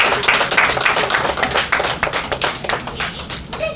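A small audience applauding with hands clapping, the individual claps distinct; the clapping thins out and fades toward the end.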